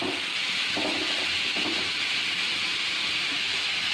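Drumstick, cashew and grated-coconut thoran sizzling steadily in a pan as its remaining water cooks off. About three scraping stirs of a spatula come in the first two seconds.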